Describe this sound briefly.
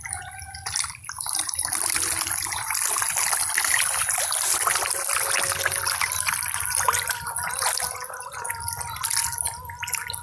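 A crowded shoal of fish churning at a pond's surface.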